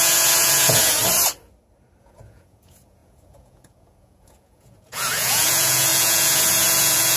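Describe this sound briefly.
Milwaukee cordless drill drilling out two screw holes.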